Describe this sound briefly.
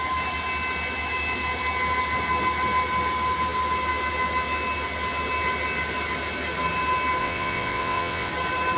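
WDG4 diesel-electric locomotive passing close and pulling away, its EMD two-stroke turbocharged engine giving a steady high turbocharger whine over the low rumble of wheels on rail.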